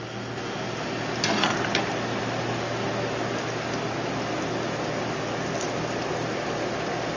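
Potato latkes frying in shallow olive oil in a skillet: a steady sizzle. Two sharp knocks come about one and a half seconds in, and faint ticks of spattering follow.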